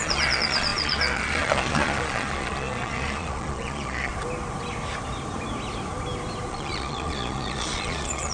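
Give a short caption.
Wild birds calling at a pond.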